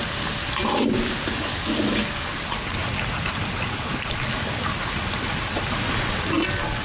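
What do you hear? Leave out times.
Food frying and sizzling in hot oil in a cooking pot, with a utensil stirring that gives scattered clicks and scrapes.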